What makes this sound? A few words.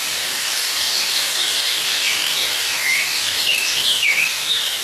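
rain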